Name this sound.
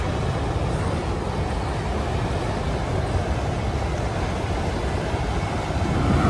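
wind and surf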